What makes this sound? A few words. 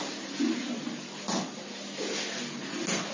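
rice ball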